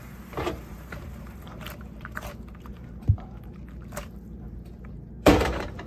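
Mushroom and red wine sauce simmering and reducing in a skillet, with faint bubbling and scattered small pops and ticks. About five and a half seconds in, a loud harsh scrape as the pan is shifted on the stovetop.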